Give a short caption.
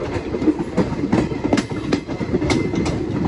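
Moving train running steadily: a continuous low rumble with the wheels clicking over rail joints.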